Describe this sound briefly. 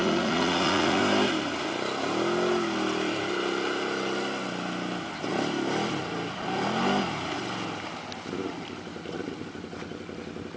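Can-Am Renegade 800 ATV's V-twin engine revving while the quad churns through water, the pitch climbing and dropping over and over as the throttle is worked for water wheelies, with water splashing.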